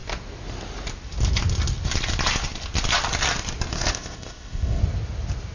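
Foil trading-card pack wrapper being torn open and crinkled by hand. A run of crackling tears starts about a second in and lasts about three seconds.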